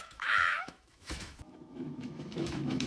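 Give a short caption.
A dog vocalising.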